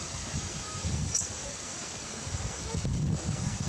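Steady outdoor background noise with an irregular low rumble of wind buffeting the microphone, getting stronger about two and a half seconds in. A brief high chirp sounds about one and a half seconds in.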